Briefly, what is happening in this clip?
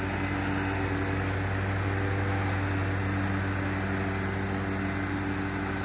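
Hustler Hyperdrive zero-turn mower's V-twin engine running at speed as its deck cuts through tall grass and brush, a steady hum whose pitch wavers slightly under load.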